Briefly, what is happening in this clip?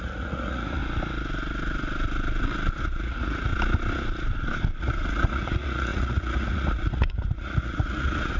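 Enduro dirt bike engine running under the rider, heard close up as he rides a forest trail, with scattered knocks and rattles from the bike over rough ground.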